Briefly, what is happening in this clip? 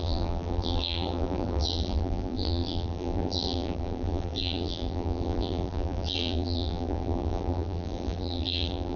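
Mother cat purring steadily, a low continuous rumble like a distant motorcycle passing. Purring of this kind is a sign of contentment.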